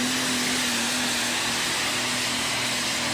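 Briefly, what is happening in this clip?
Super stock pulling tractor's turbocharged diesel engine running flat out under the load of a weight-transfer sled: a loud steady engine note with a strong hissing roar over it.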